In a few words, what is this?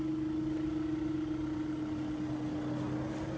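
barrier mechanism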